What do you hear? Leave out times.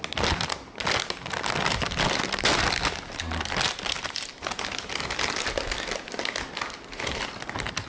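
A person biting and chewing crunchy snack chips close to the microphone, mukbang-style.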